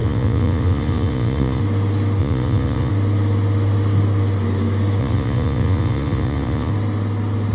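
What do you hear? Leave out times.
Excavator's diesel engine running steadily.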